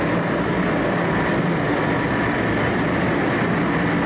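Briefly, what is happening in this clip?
Cabin running noise of a Tokyo Metro 05 series chopper-controlled subway train at a steady speed: a continuous rumble of the wheels and car, with steady high tones held above it, heard from inside the passenger car.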